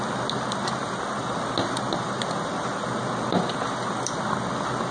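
A handful of faint small clicks and taps from fingers handling a Microsoft Lumia 535's circuit board in its plastic frame, over a steady low room hiss; the sharpest click comes about three and a half seconds in.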